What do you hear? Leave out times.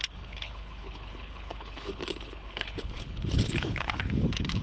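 Rustling of long grass and clinking of kit as someone moves through the field carrying a rifle, with scattered sharp clicks and knocks.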